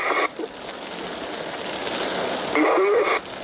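Two-way radio hissing with static after a transmission ends, broken about two and a half seconds in by a short burst of a clipped radio voice, then hissing again.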